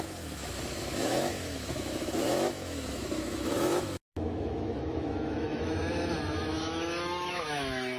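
MotoGP motorcycle engine revved up and down about once a second. After a cut, a MotoGP bike runs flat out along the straight; its pitch drops sharply as it passes, and it fades into the distance.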